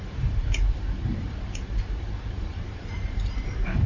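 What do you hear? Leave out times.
A few faint clicks of multimeter probe tips and fingers handling a plastic connector on a circuit board.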